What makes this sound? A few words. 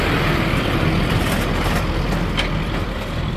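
train horn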